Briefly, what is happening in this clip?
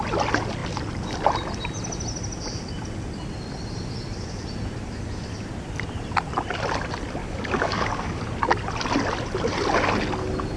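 Kayak paddle blades dipping and splashing in calm river water in runs of strokes.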